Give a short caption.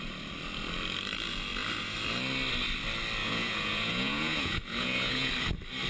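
Yamaha WR250 dirt bike engine under way on a dirt trail, revving up and easing off as the rider works the throttle.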